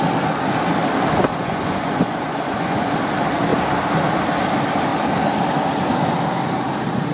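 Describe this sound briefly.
Steady road and wind noise heard from inside a car driving at highway speed: tyres on pavement and air rushing past, with a few small knocks.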